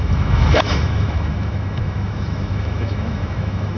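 A golf club's downswing swish leading into a single sharp crack as the clubface strikes the ball, about a second in, over a low, steady background hum.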